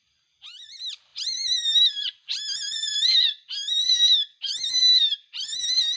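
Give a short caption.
Baby Asian palm civet (musang pandan) giving repeated shrill cries, each rising and falling in pitch.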